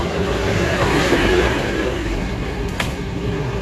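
Sharp clicks of handling noise as multimeter test probes are placed on an inverter welder's circuit board: two clicks about three seconds apart, with a fainter one between them and a soft hiss, over a steady low hum.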